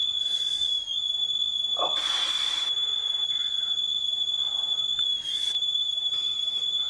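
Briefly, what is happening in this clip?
A steady high-pitched whistling tone, held without a break, with a few short breathy hisses over it.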